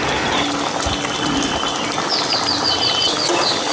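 A small bird calling in the background: a quick run of about eight short falling chirps lasting about a second, over faint background noise. A single sharp knock comes near the end.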